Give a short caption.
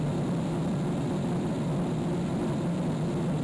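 Steady cabin noise inside a Boeing 777-300ER on its descent: the drone of its GE90 jet engines mixed with rushing airflow, heard at a window seat over the wing. The noise is loud and even, with no change in pitch.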